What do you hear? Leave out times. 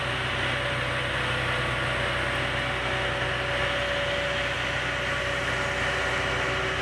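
Grimme potato harvesters running in the field.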